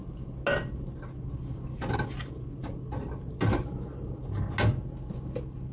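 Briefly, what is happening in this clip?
Plastic slotted spatula knocking and clinking against a nonstick frying pan while stirring in coconut milk: a few short sharp knocks.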